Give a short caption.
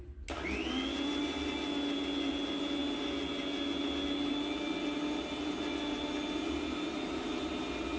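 Electric mixer grinder with a steel jar grinding ginger and garlic with water into a paste. After a few light knocks as the jar is filled and closed.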